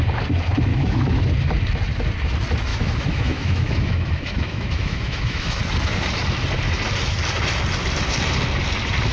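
Wind buffeting the camera's microphone on open lake ice: a steady, rumbling noise that is strongest in the first couple of seconds, with a few light clicks near the end.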